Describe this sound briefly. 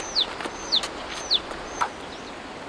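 A young chick peeping.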